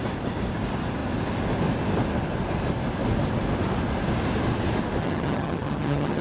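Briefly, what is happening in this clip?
Container flatcars of a long freight train rolling past steadily, their wheels running over the rails with a continuous rumble and clatter.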